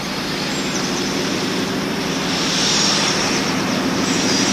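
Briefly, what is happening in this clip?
InterCity 125 (HST) diesel power car approaching along the line, its engine drone growing steadily louder as it nears.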